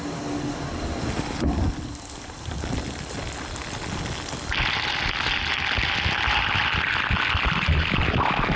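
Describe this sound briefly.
Shower water spraying onto and around a GoPro Hero 7 Black lying in a bathtub, heard through the camera's own wet microphones as a steady hiss.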